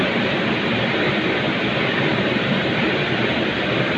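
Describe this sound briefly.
Steady factory-floor background noise: an even rushing din with no separate knocks, clicks or changes.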